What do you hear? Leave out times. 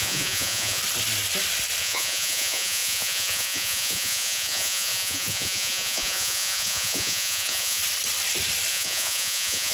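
Chicken pieces sizzling as they fry in oil in a wok, stirred with a metal spatula that scrapes and clicks against the pan at irregular, frequent intervals.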